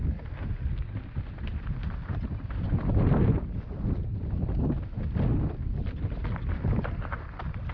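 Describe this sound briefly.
Wind buffeting a helmet-mounted action camera's microphone over the rumble and rattle of a mountain bike rolling down a rough dirt singletrack, with many small clicks and knocks from the bike and trail.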